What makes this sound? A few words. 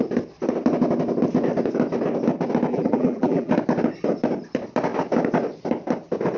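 mortar scraping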